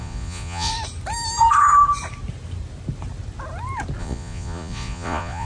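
Newborn kittens mewing softly while nursing: about five short, high, thin mews, the loudest about one and a half seconds in.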